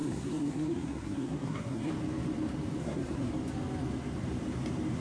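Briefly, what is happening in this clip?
Inside a Class 317 electric multiple unit running on the rails: a steady rumble of wheels and running gear.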